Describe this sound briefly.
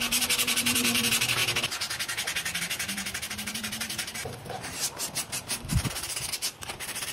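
Sandpaper rubbed by hand over bare, stripped mahogany in quick back-and-forth strokes, a dry scratching.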